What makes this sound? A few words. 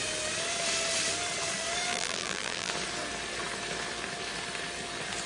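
zip line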